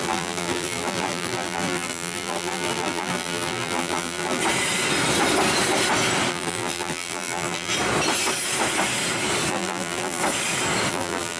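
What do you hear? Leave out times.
Freight train wagons rolling past close by, a steady loud rumble with wheels clattering rhythmically over rail joints and occasional high-pitched wheel squeal.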